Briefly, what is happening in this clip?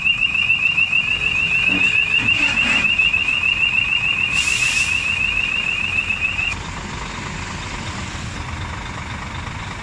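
Reversing alarm on a Scania G440 heavy-haul truck and lowboy trailer sounding a rapid, continuous pulsing beep that grows louder.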